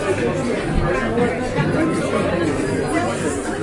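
Indistinct chatter of several people talking at once, with no single voice standing out.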